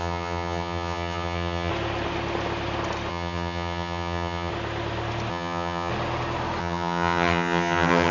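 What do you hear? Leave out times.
Cessna 172's four-cylinder Lycoming engine and propeller, heard from inside the cabin, running at low power.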